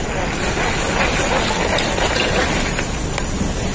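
Footsteps wading through shallow floodwater: a quick, irregular run of small splashes and sloshes, with one sharp click about three seconds in, over a steady high-pitched insect drone.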